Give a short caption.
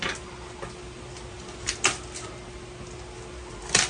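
Wrapping paper being torn and crumpled off a gift box in short rustling bursts, spread out with gaps between them.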